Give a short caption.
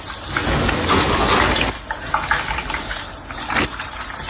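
Cornmeal-battered fish frying in hot grease.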